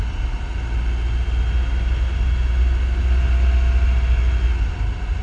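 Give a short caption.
A car driving slowly along a street: a steady low rumble of engine and road noise.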